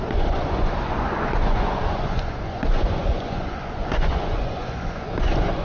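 Longboard wheels rolling on rough tarmac as the rider pushes, with a sharp slap about every second and a quarter as his foot strikes the ground.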